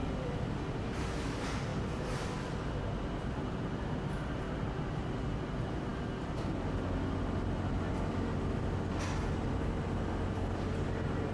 Poznan, Batorego housing estate, shopping center - laundry
employee of the laundry ironing a suit with steam iron. hum of the big commercial washing machines, dryers and ventilation system.
Poznan, Poland, 18 August 2013